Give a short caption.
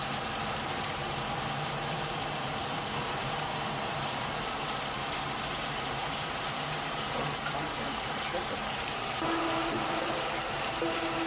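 Water running steadily from a bathroom sink faucet, splashing over gloved hands and a mouse as it is rinsed.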